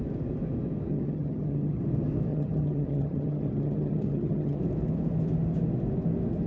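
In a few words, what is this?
jet engine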